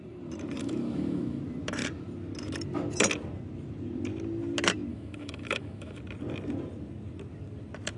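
Small metal lighter parts clicking and clinking against a clear plastic box as they are lifted out of a liquid soak, several sharp irregular clicks over a low steady background.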